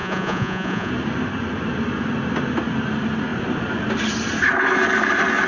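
Steady aircraft cabin rumble in an airplane lavatory. About three and a half seconds in, a vacuum toilet flush starts with a sharp hiss, then a loud rushing whoosh that holds to the end.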